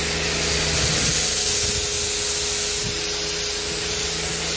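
Karcher K1700 Cube electric pressure washer running: a steady motor hum under the hiss of the spray jet hitting concrete.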